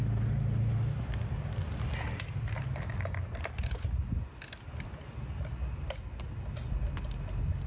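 Tools and a plastic package being picked up and handled: scattered clicks and light rattles over a steady low rumble.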